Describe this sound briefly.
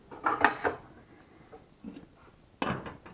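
Black non-stick frying pans being handled and set down on a gas hob: three separate bursts of knocking and clattering of the metal pans.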